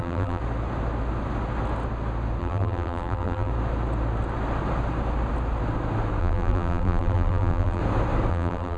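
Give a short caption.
Cessna 172's single piston engine and propeller droning steadily, heard inside the cabin with airflow noise, on final approach.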